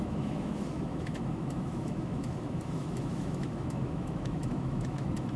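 Car running and rolling along, heard from inside the cabin: a steady low rumble of engine and road noise with scattered faint clicks.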